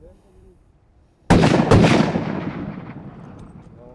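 Two hunting rifle shots in quick succession, a first shot and a backup shot about half a second apart, about one and a half seconds in. Each is a sharp crack, and the pair leaves a long rolling echo that fades over more than a second.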